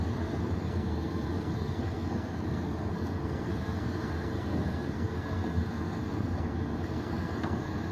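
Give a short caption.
Dual-shaft shredder, driven by two electric motors through gearboxes, running steadily and loudly while hard paper core tubes are fed in and shredded.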